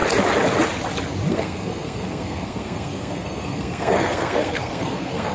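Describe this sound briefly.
Steady rush of flowing water at a waterfall pool.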